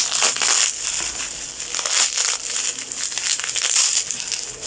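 Plastic bubble wrap crinkling and rustling as it is pulled open by hand, in irregular crackles, the loudest about four seconds in.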